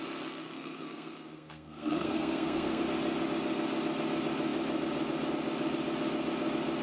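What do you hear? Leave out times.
Bosch Fontus 18V cordless pressure washer running on its maximum setting, the water jet hissing.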